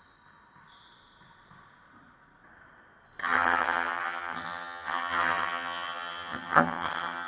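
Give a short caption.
Racquetball rally: the rubber ball cracking off racquets and the court walls, each hit ringing out in the court's long echo.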